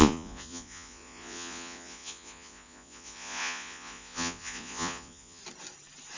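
Heavy cement sacks being dropped and dragged on a pickup truck's steel cargo bed: two loud thuds right at the start, then two softer knocks about four and four and a half seconds in. A steady high-pitched whine runs underneath.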